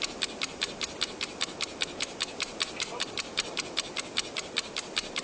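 Fast, perfectly even mechanical clicking, about five clicks a second, over a steady hiss.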